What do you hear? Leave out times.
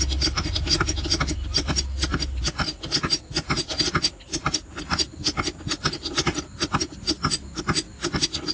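Hand-pumped hydraulic bottle jack being worked, its pump plunger and handle socket clicking in quick strokes as the ram rises.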